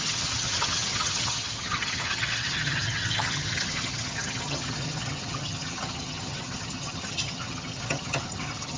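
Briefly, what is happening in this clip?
Flour-coated chicken drumsticks deep-frying in oil in a cast iron skillet.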